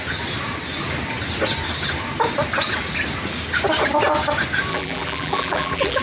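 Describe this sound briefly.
Roosters and hens clucking on and off as they forage.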